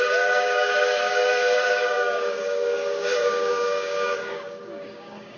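Steam locomotive's whistle blown in one long blast, several notes sounding together, with a higher note joining for the first two seconds or so. It cuts off about four and a half seconds in.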